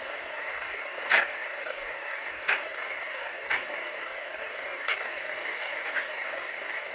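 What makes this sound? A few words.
model train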